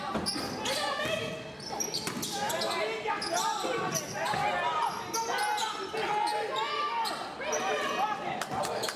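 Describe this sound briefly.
Basketball game play on a gym's hardwood court: the ball bouncing on the floor, with indistinct shouts and calls from players and the bench throughout.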